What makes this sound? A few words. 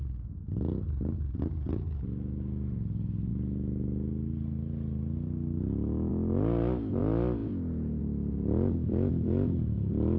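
ATV exhaust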